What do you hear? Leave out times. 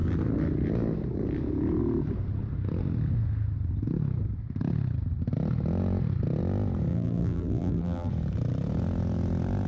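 ATV engine running, its pitch rising and falling again and again as the throttle is opened and eased off.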